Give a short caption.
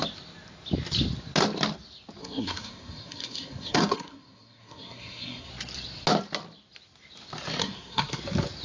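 Partly filled plastic drink bottle being flipped and landing on wooden deck boards.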